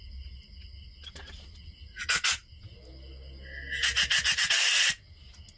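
Cleaner sprayed through a two-stroke chainsaw carburettor from a straw nozzle to clear its passages: a short double blast about two seconds in, then a quick run of blasts about three and a half seconds in that merges into a second-long hiss and cuts off sharply. Crickets chirp steadily underneath.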